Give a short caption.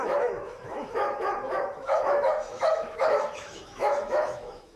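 Army dogs in chain-link kennel runs barking over and over.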